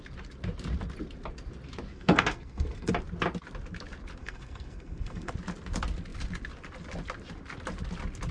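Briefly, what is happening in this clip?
Irregular thuds and taps on a small fibreglass boat as freshly caught mackerel are unhooked and flap on the deck, over a steady low rumble.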